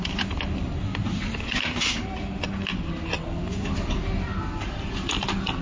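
Metal sockets and tools in a moulded plastic socket-set case clinking and tapping as they are handled. Scattered sharp clicks, with a quick cluster about one and a half seconds in and another near the end.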